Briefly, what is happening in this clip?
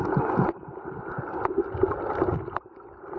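Underwater sound picked up by a camera in shallow water.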